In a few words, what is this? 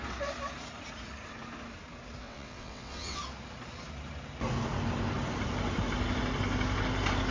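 truck horn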